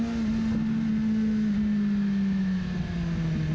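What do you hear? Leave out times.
BMW S1000RR's inline-four engine under way, heard from on the bike.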